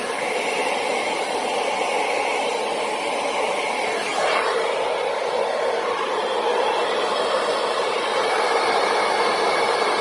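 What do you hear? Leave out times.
Hair dryer running steadily, blowing wet acrylic paint across a canvas in a Dutch pour. Its loudness shifts as it is moved about.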